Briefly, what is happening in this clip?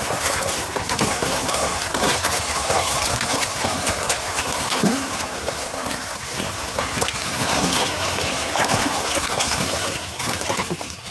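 Live fish thrashing in a seine net drawn tight in shallow pond water: sloshing water and many short, sharp splashes.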